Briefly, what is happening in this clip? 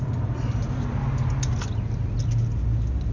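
A steady low rumble with scattered light clicks and rustles of hands handling cables and tape.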